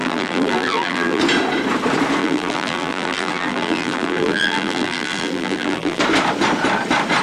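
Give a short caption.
A rake of empty coal hopper wagons rolling past, the wheels clattering and knocking over rail joints and points, with brief high-pitched squeals of wheel on rail.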